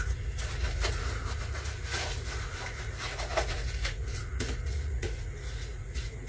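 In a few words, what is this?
shaving brush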